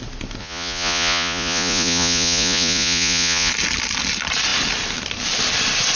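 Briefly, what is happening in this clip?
Soap-soaked sponges squeezed by hand in thick dish-soap suds.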